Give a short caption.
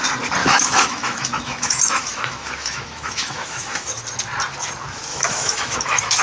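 Two dogs play-fighting, a Siberian Husky and a Husky mix: many short dog vocal sounds mixed with quick scuffling clicks as they wrestle and mouth at each other.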